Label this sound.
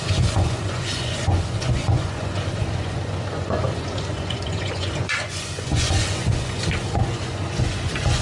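stirring ladle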